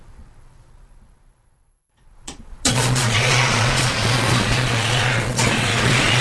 Garage Door Opening & Closing
Recorded with Zoom H6 inside a garage.
closed, door, garage, mechanical, metal, shut, sliding